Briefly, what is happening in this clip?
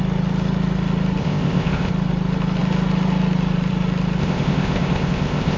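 Motorcycle engine running at a steady, unchanging speed while riding, with road noise.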